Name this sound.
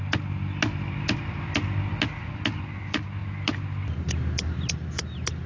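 hammer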